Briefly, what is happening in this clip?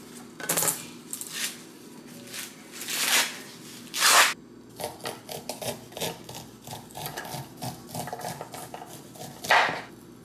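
Chef's knife chopping and slicing vegetables on a wooden cutting board: irregular knocks of the blade against the board, now single, now in quick runs of chops.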